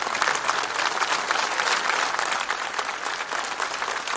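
Large audience applauding steadily, a dense mass of many hands clapping at once.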